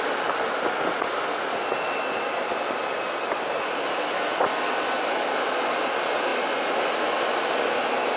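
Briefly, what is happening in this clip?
Wind and road noise picked up by a handlebar-mounted camera on a Honda PCX (KF30) scooter riding at expressway speed: a steady rushing hiss with no clear engine note.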